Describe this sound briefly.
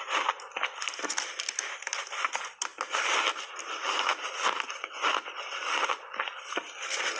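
Close-miked crunching and chewing of refrozen purple block ice coated in matcha milk powder: a steady, dense run of crisp crackles and crunches as the ice breaks between the teeth.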